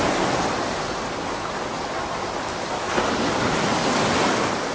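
Ocean surf with rain: a steady hiss that swells as a wave washes in at the start and again about three seconds in.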